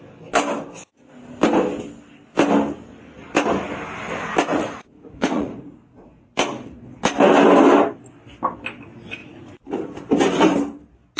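Hand hammer blows on a leaf-spring steel machete blade resting on a steel post anvil, single strikes about a second apart, each with a short ring. Around seven and a half seconds in comes a louder rush of noise lasting about a second.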